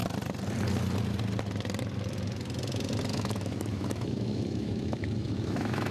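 Racing lawnmower engines running on the circuit, a steady engine drone.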